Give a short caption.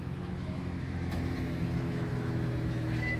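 Car engine idling steadily.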